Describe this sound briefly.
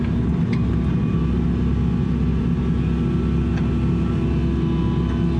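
Excavator's diesel engine running steadily, heard from inside the cab, as the boom and bucket work soil. A few sharp clicks and knocks break in here and there.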